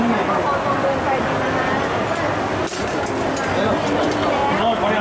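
Busy restaurant kitchen ambience: indistinct voices over a steady rush of background noise, with a sharp metal clink a little past the middle followed by a few lighter ticks.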